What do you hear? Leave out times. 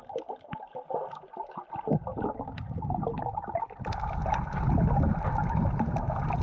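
Water sloshing, gurgling and splashing around a waterproof action camera as it bobs at the surface and dips under while snorkeling. The sound swells and falls unevenly and is cut off abruptly a few times.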